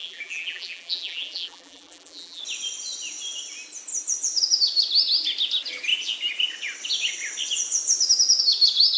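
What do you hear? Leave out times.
Birds singing and chirping.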